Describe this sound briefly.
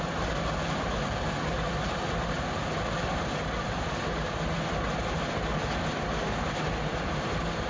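Class V 65 diesel-hydraulic locomotive standing with its diesel engine idling steadily.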